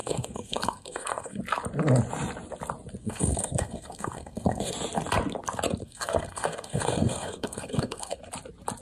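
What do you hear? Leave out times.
English bulldog chewing and crunching a peanut butter cookie, the crunches coming irregularly with short pauses in between.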